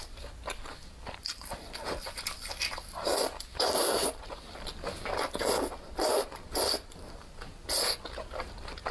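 Close-miked eating of noodles in broth: small wet mouth clicks and chewing, then a run of about six short, loud slurps from about three and a half seconds in as noodles are sucked up.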